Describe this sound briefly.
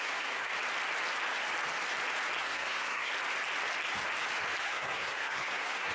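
Audience applauding steadily.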